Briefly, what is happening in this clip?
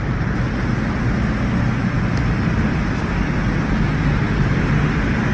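Steady low mechanical hum under a wash of background noise.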